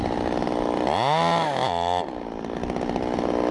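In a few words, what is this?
chainsaw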